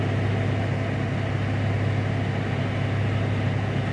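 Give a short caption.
An engine idling, a steady low drone that holds the same level and pitch throughout.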